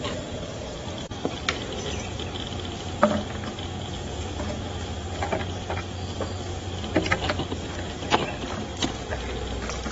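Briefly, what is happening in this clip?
Empty plastic water bottle handled by a monkey: faint, scattered crinkles and clicks of the plastic over a low steady hum.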